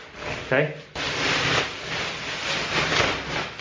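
A plastic trash bag rustling and crinkling as it is shaken and handled, with a brief sharper sound just before the end.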